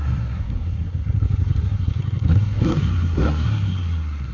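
2019 Triumph Bonneville Speedmaster's 1200 cc parallel-twin engine idling, with a quick throttle blip at the start and a few more in close succession about two and a half seconds in before it settles back to idle.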